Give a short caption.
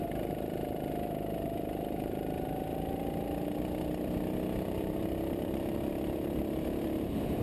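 Go-kart engine running hard, heard from the kart itself, its pitch rising and falling over and over as the throttle is opened on the straights and lifted for the corners.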